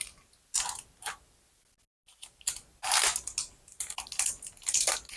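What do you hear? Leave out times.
Clear plastic sleeves on paintbrushes crinkling and rustling as the brushes are pulled from a leather pouch and handled, in short irregular bursts.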